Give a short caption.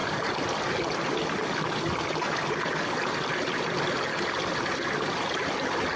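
Shallow river water flowing and rippling steadily.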